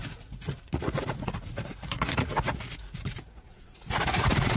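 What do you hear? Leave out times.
A brush scrubbing foamy cleaner into a textured rubber floor covering and the pedals, a wet rasping scrub.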